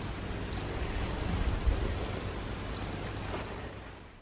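Crickets chirping in a steady pulsing rhythm, about three chirps a second, over a low rumble; the sound fades out near the end.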